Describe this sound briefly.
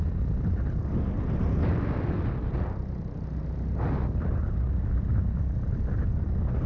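Wind rushing and buffeting over the camera microphone in flight under a paraglider, a steady deep rumble that swells and fades in gusts.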